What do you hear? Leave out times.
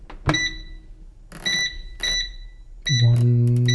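Air fryer control panel beeping as its buttons are pressed to set it.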